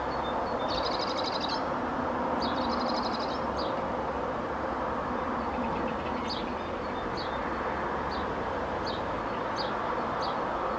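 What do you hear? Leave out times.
Steady machinery drone from a commercial yard, one constant hum with a held mid-pitched tone that does not change, the noise put to neighbours as a possible nuisance. Birds chirp over it.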